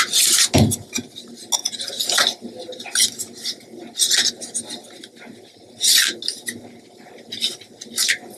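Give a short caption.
Hands handling paper and cardstock on a cutting mat: scattered taps, slides and rustles.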